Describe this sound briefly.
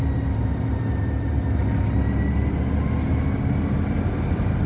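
Inside a moving city bus: a steady low rumble from the drive and the road, with a whine that rises in pitch as the bus speeds up and falls as it slows, several times over. A single sharp click comes late on.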